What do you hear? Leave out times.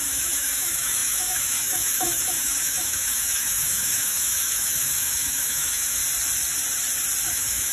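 Sliced mushrooms sizzling steadily as they fry in oil in a nonstick pan, stirred now and then with a wooden spatula.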